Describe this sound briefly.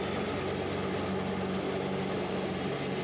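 TYM T264 compact tractor's diesel engine running at about 2,800 RPM, driving a 5-foot Phoenix finish mower through the 540 PTO while it cuts grass.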